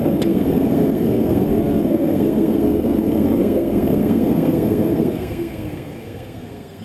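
Let L 410 UVP-E20 turboprop engines running at idle, heard from the cockpit, then shut down about five seconds in: the engine noise dies away with a falling whine as the turbines spool down.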